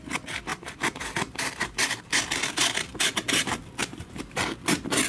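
Snap-off utility knife blade cutting excess paper along the edge of a cardboard box, a quick, irregular run of short scraping strokes.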